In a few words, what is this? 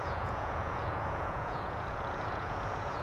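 golf club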